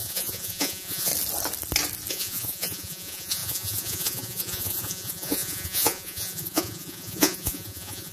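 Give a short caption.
Onions sizzling in hot oil in a kawali (wok-style frying pan), with a spatula stirring and knocking against the pan many times.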